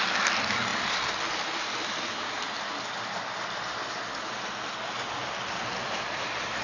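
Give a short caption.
Lionel O scale model trains running on FasTrack.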